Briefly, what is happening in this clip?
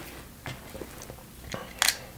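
Hand screwdriver turning small screws into the plastic case of a Uni-T UT353 sound meter, with hands handling the plastic housing: scattered faint clicks and scrapes at irregular intervals.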